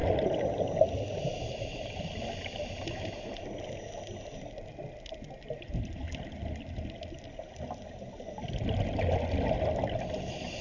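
Scuba regulator exhaust bubbles gurgling underwater, muffled through the camera housing. There are two louder exhalation bursts, one at the start lasting about two seconds and one about nine seconds in, with quieter bubbling between them.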